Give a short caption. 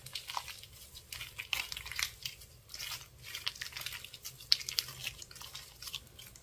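Slime packed with foam beads being stretched and kneaded by hand, giving a quiet, irregular run of crackles, pops and squishes.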